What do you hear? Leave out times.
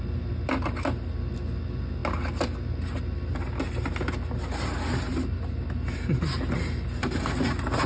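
Plastic game miniatures being set into a plastic insert tray.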